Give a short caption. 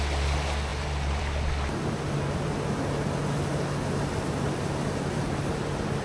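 An engine running steadily at speed, with a constant low drone over a loud rushing noise.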